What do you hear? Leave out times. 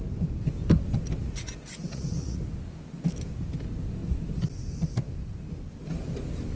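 Hand tools working metal bolts on a SeaStar hydraulic steering cylinder.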